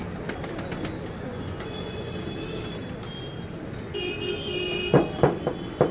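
Domestic pigeons cooing over steady background noise, with a few short, loud notes near the end. A steady tone comes in about four seconds in.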